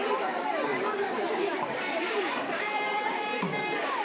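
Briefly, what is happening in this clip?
A large outdoor crowd: many voices talking and calling out at once in a steady, dense hubbub.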